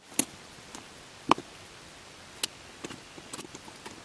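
Scattered light clicks and taps of cell parts being fitted by hand: a white support frame slid down threaded rods and a stainless steel plate laid onto it. One tap about one and a half seconds in rings briefly.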